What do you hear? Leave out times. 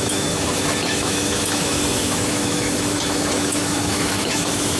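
2004 Kolbus DA 240 hardcover case maker running: a steady mechanical hum with a few held tones, broken by irregular clicks and knocks.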